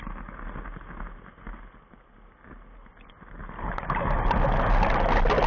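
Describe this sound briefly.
Sea waves washing up the beach onto a camera set low on the wet sand: four loud rushes of foaming water, the first washing right over the camera, with a softer wash of surf between them.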